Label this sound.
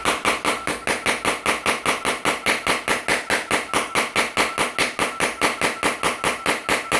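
knocking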